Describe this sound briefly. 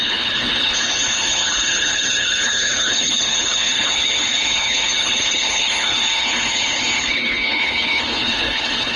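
Static hiss from a National 173 shortwave receiver on the 20-meter band, carrying several steady whistling beat-note tones that start and stop.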